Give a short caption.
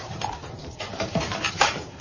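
Kittens play-fighting: faint, irregular scuffling and clicking of paws and claws on a mat, with a few brief, faint kitten cries.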